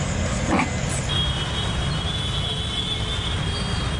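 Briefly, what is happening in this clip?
City street traffic: a steady low rumble of passing cars and scooters.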